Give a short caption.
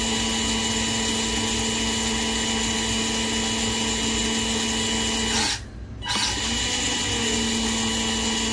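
Motor-driven hydraulic pump of a scale-model excavator running steadily with a whine, its pitch sagging and recovering each time the load changes while the boom cylinders are worked.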